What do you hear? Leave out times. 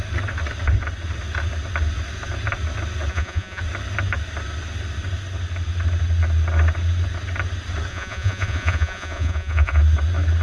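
Suzuki SJ413's 1.3-litre four-cylinder engine running steadily at low speed as the 4x4 crawls over rough, rooty ground. The engine is the loudest thing, with scattered knocks and rattles from the body and running gear over the bumps.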